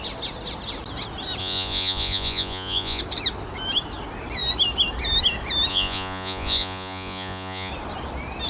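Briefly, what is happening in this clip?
Icterine warbler singing.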